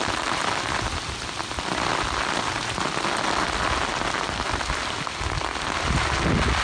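Heavy rain falling on the surface of open water, a steady dense hiss.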